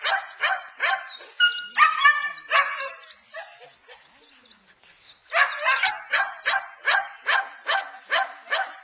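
A dog barking repeatedly, about three barks a second, in two runs with a pause of about two seconds between them; a few higher, drawn-out yelps mix in near the end of the first run.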